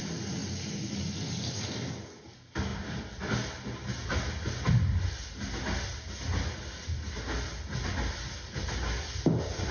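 Garden hose spraying water onto the floor of an emptied plastic water tank, a steady hissing splash that stops about two seconds in. Then a push broom scrubbing the wet tank floor in repeated rough strokes.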